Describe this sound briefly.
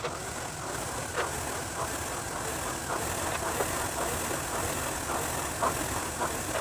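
Rowing machine being rowed.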